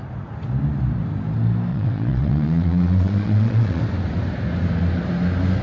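A motor vehicle's engine running close by, growing louder about a second in, rising a little in pitch and then holding steady.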